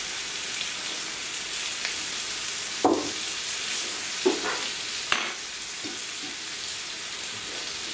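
Steady frying sizzle from a hamburger patty on a grill pan and fries in hot oil, with a few brief knocks near the middle.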